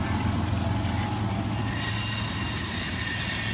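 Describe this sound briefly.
CN freight train passing on a curve.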